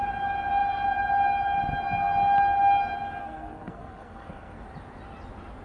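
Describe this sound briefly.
Horn of an approaching Vande Bharat Express electric train set, still out of sight round the curve.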